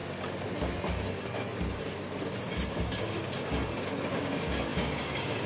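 Crawler bulldozer's diesel engine running steadily, with a rhythmic clanking of its steel tracks about twice a second.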